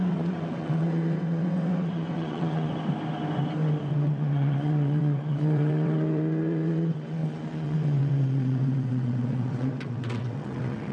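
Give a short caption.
Engine of a car lapping a race circuit, heard onboard. It climbs slowly in pitch under acceleration, and the pitch drops sharply half a dozen times at gear changes and lifts for corners.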